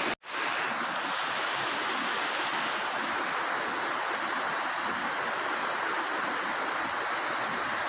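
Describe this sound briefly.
Steady rush of water from a rocky mountain stream and waterfall.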